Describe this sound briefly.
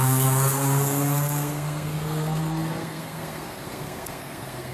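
Betts vertical turret lathe's drive starting and its 108-inch table spinning up: a low hum that rises in pitch as the table gathers speed.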